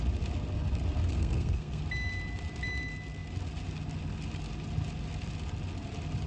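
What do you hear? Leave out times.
Steady low rumble of a motor vehicle's engine and road noise, swelling and easing a few times.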